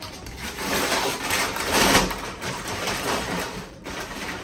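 Tissue paper rustling and crinkling as a gift is pulled out of a paper gift bag, loudest about two seconds in.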